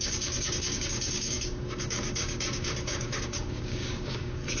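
Felt tip of a Spectrum Noir alcohol marker scrubbing on paper in quick back-and-forth coloring strokes, pausing briefly a couple of times.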